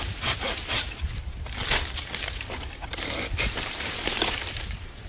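Small hand saw cutting through a fallen oak branch in irregular rasping strokes, with dry leaves crunching.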